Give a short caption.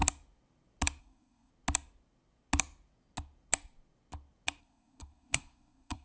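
Typing sound test on a MelGeek Z70 Ultra 65% low-profile aluminium mechanical keyboard with lubed TTC Blueish White tactile switches and EPBT keycaps.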